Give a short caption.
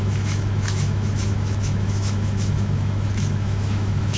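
Hands shaping soft minced-chicken kabab mixture: faint, scattered soft handling and squishing ticks over a steady low hum.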